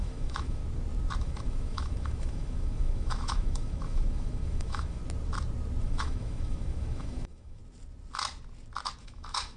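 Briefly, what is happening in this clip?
YJ MGC magnetic 2x2 speedcube being turned through an algorithm: a run of sharp, irregular clicks and clacks as its layers snap into place, over a steady low rumble.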